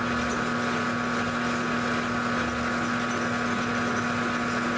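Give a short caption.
Grizzly G0705 gear-head mill/drill running steadily during a milling pass, a constant hum and whine of motor and gears with a noisy hiss over it, while the table is fed by hand.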